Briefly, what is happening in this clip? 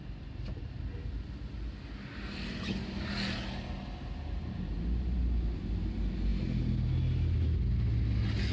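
Low, steady engine and road rumble heard from inside a car's cabin as it moves slowly in traffic on a wet road, swelling now and then, with a few short hisses.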